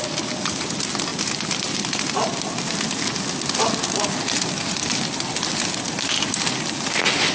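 Brush-pile bonfire of dry branches crackling and popping, with one loud sharp pop near the end.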